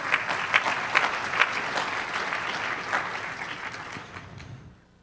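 Congregation applauding, the clapping fading out near the end.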